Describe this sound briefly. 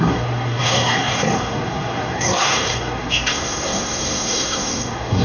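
Kitchen prep clatter: a handful of knocks and metallic clinks, one of them ringing.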